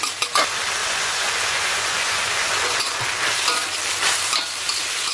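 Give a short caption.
Tempe and long-bean stir-fry being stirred in a pan.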